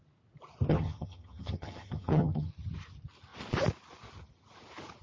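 Fabric exterior windscreen cover being pulled and handled on a camper van: a series of sudden flaps, knocks and rustles, with three loud ones.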